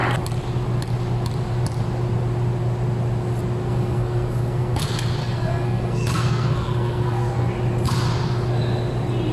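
Volleyball being played: several sharp smacks of hands on the ball, the strongest about five seconds in, echoing over the steady low hum of a large hall.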